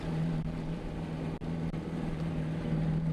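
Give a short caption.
Outboard motor driving a small motorboat at speed, running steadily under a rushing noise.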